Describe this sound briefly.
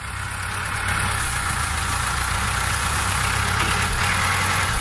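Diesel engine of a tractor-mounted sugarcane grab loader running steadily as its grapple gathers and lifts bundles of cut cane.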